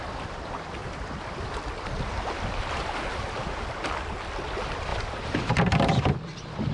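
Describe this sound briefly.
Fast river current rushing around a canoe, with paddle strokes splashing and wind buffeting the microphone.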